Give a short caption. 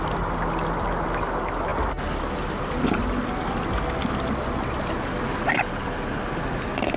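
Steady rush of a flowing stream.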